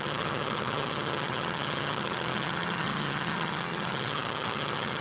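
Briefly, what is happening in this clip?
Volvo EC210B crawler excavator's diesel engine running steadily.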